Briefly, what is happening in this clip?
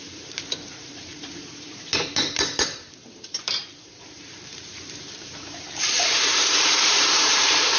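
Rice toasted with dried fruit and nuts sizzling quietly in a hot pan.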